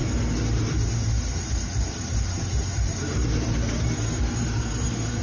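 Industrial CNC lathe machining with flood coolant: a steady low machine hum with a hiss and a faint steady high whine.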